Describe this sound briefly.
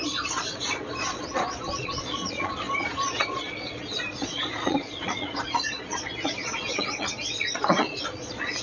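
Many caged songbirds chirping and calling at once, a dense overlapping mix of short high chirps and quick whistled slurs, with scattered sharp clicks.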